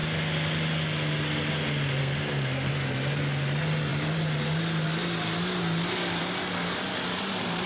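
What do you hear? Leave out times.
International Harvester turbocharged diesel pulling tractor at full throttle under heavy load as it drags a weight-transfer sled.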